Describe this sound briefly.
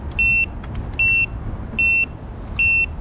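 FPV quadcopter's motors whining, the pitch wavering as the throttle changes.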